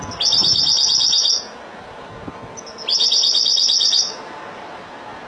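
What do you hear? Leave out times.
European goldfinch singing in a cage.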